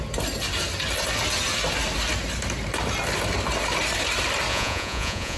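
Concrete and rubble crunching and clattering down as a high-reach demolition excavator breaks up a building. A dense run of sharp knocks and clinks over a low rumble swells about a second in and eases off near the end.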